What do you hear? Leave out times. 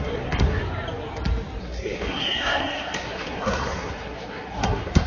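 Volleyball players' voices calling out on the court, with repeated thuds of the ball bouncing and being struck on the hardwood gym floor.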